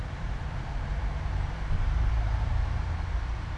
all the mornings of the ... - aug 23 2013 friday 08:22